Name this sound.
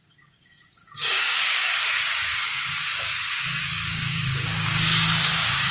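frying food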